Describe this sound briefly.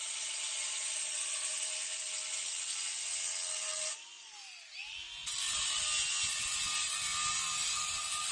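Angle grinder cutting into a concrete pavement slab, scoring a thin shallow groove along which the slab will be snapped: a steady motor whine over a harsh grinding hiss.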